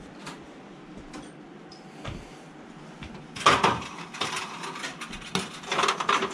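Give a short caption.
Small steel drawers of a metal parts cabinet being handled, sliding and knocking with irregular clicks and metallic clatter.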